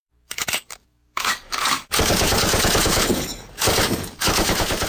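Automatic gunfire: a few separate shots, then bursts of rapid machine-gun fire, the longest running continuously for about a second from two seconds in.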